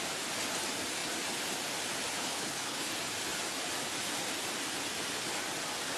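Muddy floodwater rushing across a road in a flash flood, a steady, even rushing noise with no break.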